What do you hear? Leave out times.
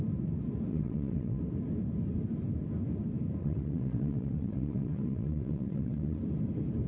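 Jet airliner cabin noise in flight: a steady, even rumble of the engines and rushing air heard from inside the cabin.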